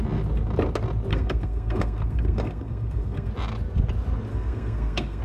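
MG Midget 1275 four-cylinder engine being turned over on the starter, cranking steadily without catching, with mechanical clicks and creaks over the low rumble.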